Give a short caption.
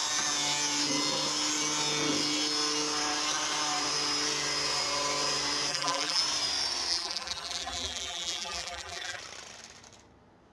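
A few light handling knocks.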